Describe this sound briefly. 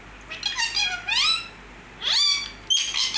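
Pet parakeets, an Alexandrine and a rose-ringed, giving short shrill calls that slide down in pitch.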